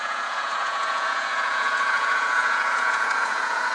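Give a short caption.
Simulated diesel engine sound from a Tsunami2 sound decoder, played through the small speaker of an HO scale brass model of the Illinois Central Green Diamond as it runs.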